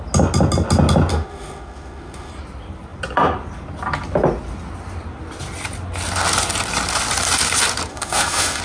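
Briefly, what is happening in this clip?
Kitchenware clatters briefly.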